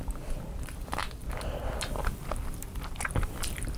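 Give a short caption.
Close-miked biting and chewing of spicy gravy-coated chicken lollipops, with frequent short clicks and crunches.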